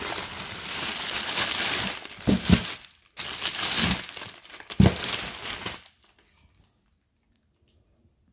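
Red paper wrapping of a brick of firecrackers crinkling and rustling as it is handled, in two long stretches with a short break between. Each stretch has a couple of dull thumps from the pack being knocked.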